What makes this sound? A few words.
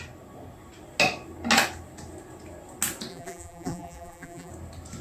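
spoon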